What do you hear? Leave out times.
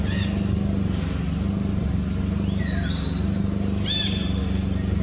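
A few short, high chirping animal calls, one rising, over a steady low hum.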